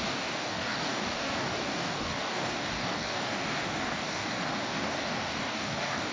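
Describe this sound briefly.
Shallow rocky creek rushing and burbling over stones and small riffles: a steady, even water noise.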